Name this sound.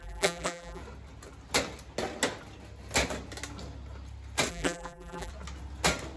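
knocking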